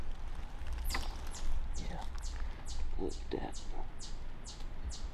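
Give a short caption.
Footsteps and rustling through dry leaf litter with handling rumble on the camera.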